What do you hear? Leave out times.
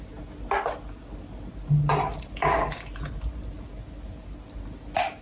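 A metal spoon scooping thick chicken curry out of a frying pan.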